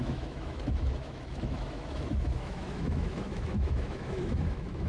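Heavy rain pelting the car's roof and windows, heard from inside the cabin as a steady hiss with low thuds every second or so.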